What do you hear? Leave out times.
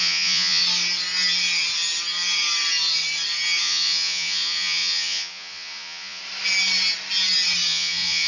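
Angle grinder with a cut-off disc cutting through a metal pipe: a loud, harsh grinding hiss over the motor's hum.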